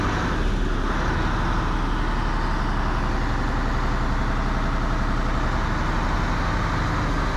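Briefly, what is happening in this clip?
Heavy engine of a truck-mounted crane, running steadily.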